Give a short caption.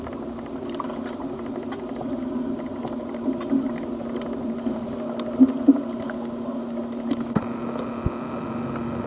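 Swimming-pool water heard through an underwater camera.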